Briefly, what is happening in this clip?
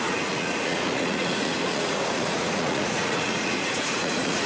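Intermodal container train's well cars rolling past at speed: a steady, loud rumble and rattle of steel wheels on rail, with faint high wheel squeal coming and going.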